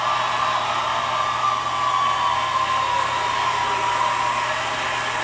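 Studio audience cheering and applauding, heard through a television's speaker as a steady wash of noise.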